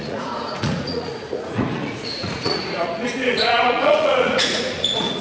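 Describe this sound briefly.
Live basketball game in a reverberant gym: the ball bouncing on the court, sneakers squeaking sharply now and then, and players and spectators calling out.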